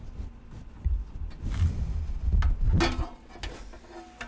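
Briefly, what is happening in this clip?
Handling noise: deep thumps and rubbing with a scatter of sharp clicks.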